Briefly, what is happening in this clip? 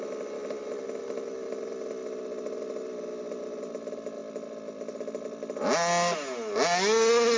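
HPI Baja 5T's 26cc two-stroke gasoline engine, fitted with a Jet-Pro tuned pipe.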